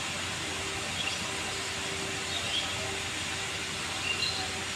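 Steady distant airfield and construction-site noise: distant jet engine and heavy machinery blended into an even hiss, with a faint steady hum and a few short, faint high chirps.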